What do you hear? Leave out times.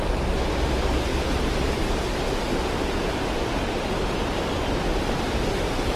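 Shallow creek water running steadily over rocks, a constant rushing hiss with a low rumble underneath.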